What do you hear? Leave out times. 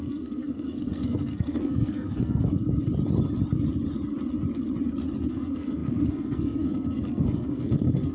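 Wind buffeting the microphone with road rumble while riding a bicycle along a rough lane: a loud, steady, gusty low rumble.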